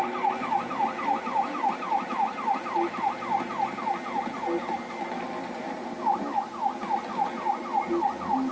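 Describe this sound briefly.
Ambulance siren on a fast yelp.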